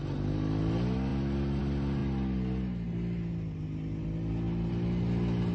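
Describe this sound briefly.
Snowmobile engine running under way, its pitch rising and falling with the throttle.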